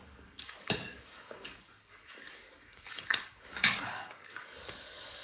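Eating utensils clinking and scraping against plates and bowls during a meal, with a few sharp clinks about half a second in and a cluster of them around three seconds in.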